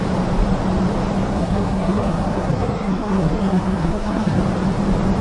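Steady mechanical drone: an even rushing noise with a constant low hum beneath it.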